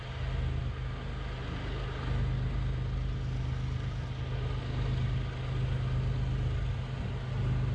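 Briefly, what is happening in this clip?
Approaching CSX diesel freight train, its locomotive engines a steady low rumble that grows louder.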